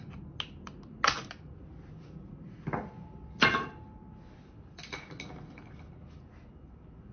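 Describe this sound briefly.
Hammer driving a flathead screwdriver against the old seals in the BMW M3 differential's side pieces to knock them out.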